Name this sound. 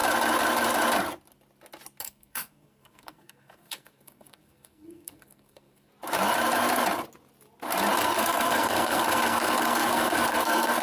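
sewing machine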